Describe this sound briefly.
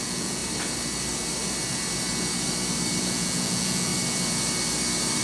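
A steady hiss of noise that slowly grows louder.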